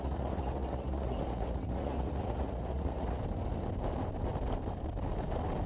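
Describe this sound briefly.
Harley-Davidson touring motorcycle cruising at a steady speed, its engine running under a constant rush of wind and road noise.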